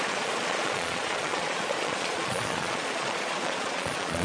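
Mountain creek swollen with spring snowmelt, its water rushing steadily over boulders.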